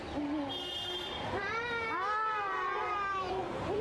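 Metal gate hinges creaking as the gate swings open: a short high squeak, then a long wavering creak that rises and falls in pitch.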